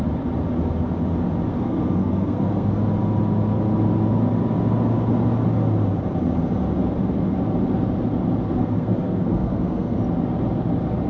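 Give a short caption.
Steady road and engine noise heard from inside a car's cabin while cruising on a highway, a low drone of tyres and engine.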